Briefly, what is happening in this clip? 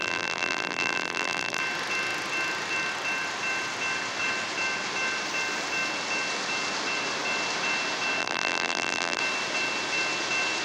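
BNSF coal train approaching behind GE AC4400CW and SD70MAC diesel locomotives, its engine and wheel noise growing louder.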